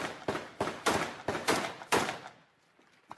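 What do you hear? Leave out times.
Sustained automatic rifle fire from Kalashnikov-type assault rifles, with rapid shots overlapping one another.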